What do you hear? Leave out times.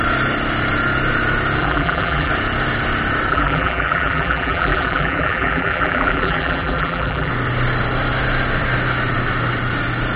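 Yamaha Grizzly 600 ATV's single-cylinder four-stroke engine running steadily under way on a gravel trail, a low hum under a steady wash of tyre and wind noise.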